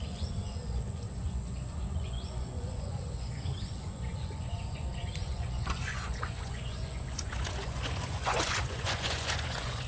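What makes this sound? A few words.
bird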